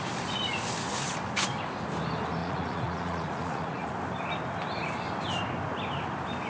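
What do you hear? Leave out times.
Birds chirping off and on over a steady outdoor background hum.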